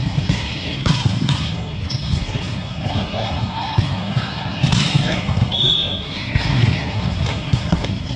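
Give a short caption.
Indoor futsal game: a football being kicked and bouncing on a hardwood court, with indistinct voices echoing in a large hall over a steady low hum.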